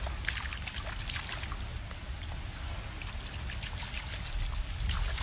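A raccoon splashing and dribbling water in a shallow puddle, with many small splashes and clicks over a steady low rumble.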